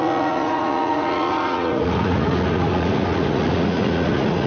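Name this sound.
freight train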